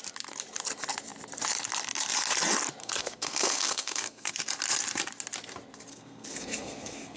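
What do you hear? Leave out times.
A foil hockey-card pack wrapper being torn open and crinkled by hand.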